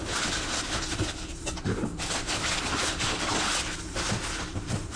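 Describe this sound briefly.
Crumpled brown kraft packing paper rustling and crinkling as it is pulled out of a cardboard box, with a few light knocks from the box.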